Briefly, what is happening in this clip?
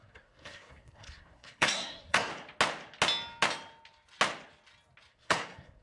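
Handgun fired in quick strings of shots at a USPSA stage, with steel targets clanging and ringing on some of the hits.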